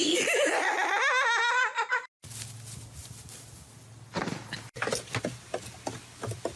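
A high, wavering voice for about two and a half seconds that cuts off abruptly. Then a low steady hum with scattered clicks and knocks.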